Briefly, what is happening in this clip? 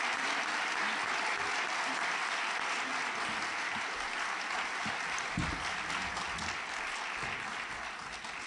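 Audience applauding.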